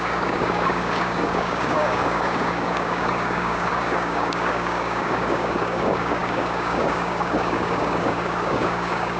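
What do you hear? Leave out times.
Tour boat's motor running steadily under way, with water and wind rushing past.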